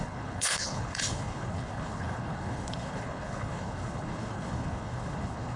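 A beer can cracked open: a short loud hiss a little under a second in, then a single sharp click of the ring-pull tab.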